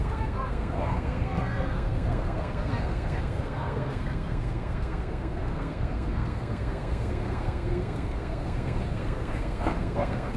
民生市場, Luodong Township - Walking through the traditional market
Walking through the traditional market, Traffic Sound, Indoor market
Sony PCM D50+ Soundman OKM II